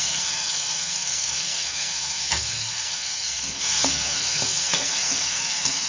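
Chopped tomatoes sizzling in a hot kadhai, stirred with a perforated steel ladle. The ladle scrapes and clicks against the pan a few times over the steady sizzle.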